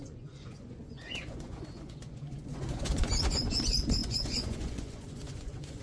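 Domestic pigeons flapping their wings, with a louder flurry of wingbeats about two and a half seconds in and a quick run of high chirps over it.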